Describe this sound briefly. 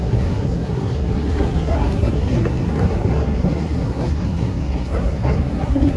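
Freight cars rolling across a steel girder railway bridge: a steady, heavy rumble of wheels on rail.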